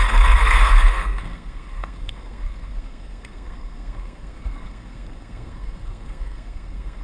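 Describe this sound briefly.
Skis sliding through powder snow: a hissing swish that swells and fades with each run of turns, with a few sharp knocks along the way.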